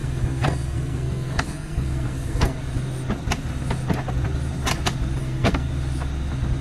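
Diesel engines of a two-axle công nông farm truck and an excavator running steadily, with a dozen or so irregular sharp clicks and knocks over the hum.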